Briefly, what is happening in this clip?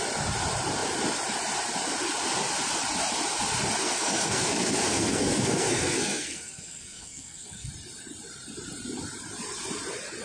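Ocean surf washing on the shore.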